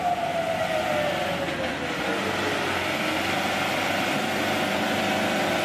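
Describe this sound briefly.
Engine of a MAESA military artillery-towing truck running steadily.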